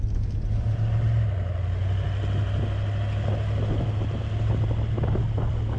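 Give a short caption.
4WD vehicle driving on a dirt track: steady engine and tyre rumble with small knocks and rattles, and wind buffeting the microphone.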